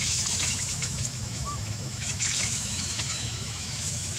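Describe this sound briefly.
Outdoor background: a steady low hum and a faint high hiss.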